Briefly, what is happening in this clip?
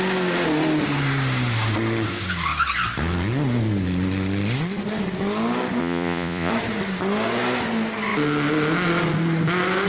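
Small four-cylinder rally hatchbacks (a Suzuki Swift, a Fiat Seicento, a Peugeot 106) driven flat out one after another, their engines revving high and dropping again and again as they change gear and lift off into corners.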